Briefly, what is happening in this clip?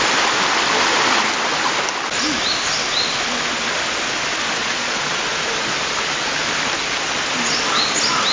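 Shallow stream running over stones, a steady rushing of water.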